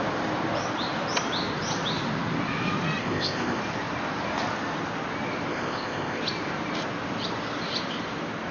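Outdoor ambience: a steady background hum with small birds chirping now and then, including a quick cluster of chirps about one and a half seconds in. A few sharp ticks are scattered through it.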